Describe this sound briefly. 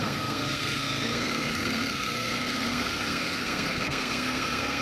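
Quad (ATV) engine running under way, its pitch rising and falling over and over as the throttle opens and closes.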